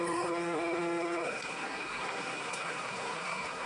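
Electric hydraulic pump of a 1/14 RC skid steer loader model whining steadily as the loader arm is worked, cutting off about one and a half seconds in; a fainter steady hum remains afterwards.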